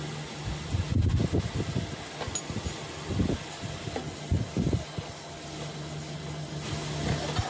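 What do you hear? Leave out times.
Food sizzling in a nonstick frying pan on an induction cooktop, over a steady low hum, with many short clacks and scrapes of a spatula against the pan.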